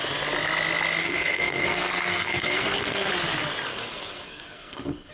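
Electric hand mixer running, its twin beaters churning thick cake batter with grated carrot in it, with a steady motor whine. It grows fainter after about three seconds, then a click and it stops just before the end.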